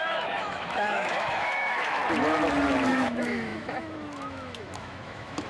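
Ballpark crowd voices, several people calling out and shouting over one another, with one long drawn-out call in the middle before the voices settle into lower chatter.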